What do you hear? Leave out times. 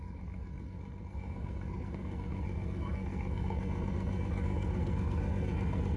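A crane engine running steadily.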